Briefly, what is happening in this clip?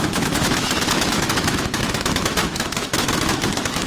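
Italian street batteria, a long chain of firecrackers laid along the road, going off in a dense, unbroken rattle of rapid bangs.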